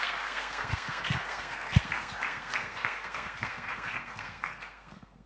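Audience applauding, dying away about five seconds in.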